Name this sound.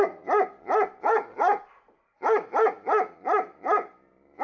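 dog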